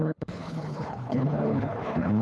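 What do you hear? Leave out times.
Rally car engine held at high revs, with brief dips in pitch.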